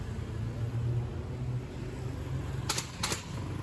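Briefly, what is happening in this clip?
City street traffic.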